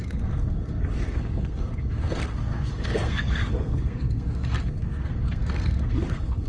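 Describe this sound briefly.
Water lapping and gurgling against a fishing kayak's hull under a steady low wind rumble on the microphone.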